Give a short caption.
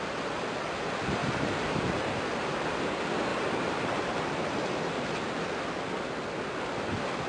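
Steady rushing noise of wind and waves, swelling a little now and then.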